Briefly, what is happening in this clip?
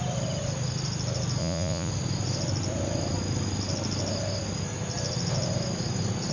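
Insects shrilling in a steady high drone.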